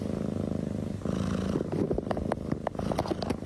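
Domestic cat purring, a steady low rumble that comes in waves about a second long, with scattered light clicks over it.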